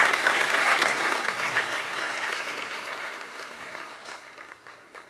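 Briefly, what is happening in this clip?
Audience applauding.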